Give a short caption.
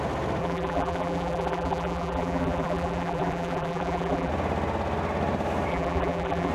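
A sailboat's engine running hard in reverse to set the anchor, a steady mechanical drone.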